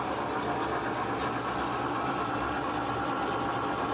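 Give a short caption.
Colormaq top-loading washing machine in its spin cycle: the drum spinning at speed with a steady motor hum, as the machine spins out the last of the water.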